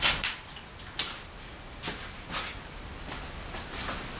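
A few irregular sharp clicks and crinkles from a plastic water bottle being handled, the two loudest just after the start.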